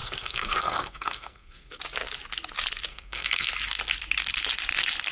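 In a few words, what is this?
candy wrapper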